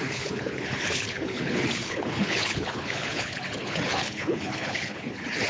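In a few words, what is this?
wading water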